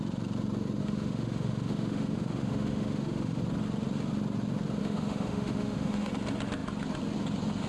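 Ride-on miniature train running along its track: a steady mechanical drone from the locomotive and wheels on the rails, with a short run of light clicks about six seconds in.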